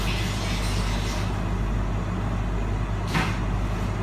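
Steady mechanical hum of running kitchen appliances, with one sharp click about three and a half seconds in.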